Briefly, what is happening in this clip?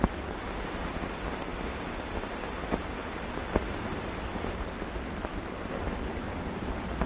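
Steady hiss with a few scattered sharp clicks.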